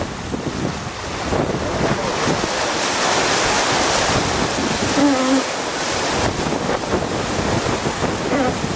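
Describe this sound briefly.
Rushing, churning wake water from a Swan 45 racing yacht's hull planing at high speed, with wind buffeting the microphone. The sound is a steady roar of foam and spray.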